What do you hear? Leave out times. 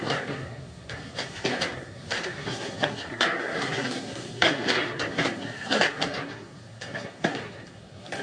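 Irregular knocks and clanks of metalwork on steel plate: a string of sharp strikes at uneven intervals.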